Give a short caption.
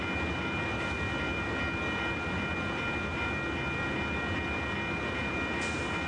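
Freight train of intermodal well cars rolling steadily past at a grade crossing, a continuous rumble of wheels on rail. Several steady high-pitched tones ring over it.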